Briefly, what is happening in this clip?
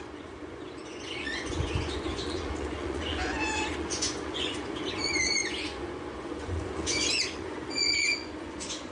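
Rainbow lorikeets giving short, shrill calls, about a dozen spread through, some sliding down in pitch, over a steady low hum.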